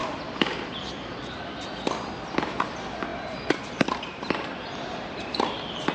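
Tennis balls struck by rackets and bouncing on the court: a string of sharp pops at irregular intervals, some close together in pairs.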